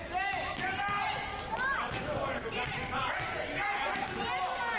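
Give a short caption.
A basketball being dribbled on a hardwood gym floor during play, with many short, high sneaker squeaks from players moving on the court, in a reverberant gym.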